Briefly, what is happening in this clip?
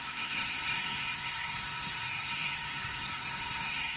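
A 300 W CNC router spindle runs with a steady high whine while a 3 mm flat end mill cuts a 1 mm-deep groove in a wood board.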